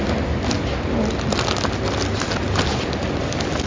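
A takeaway food wrapper around french fries being opened by hand, crinkling and rustling with many quick crackles.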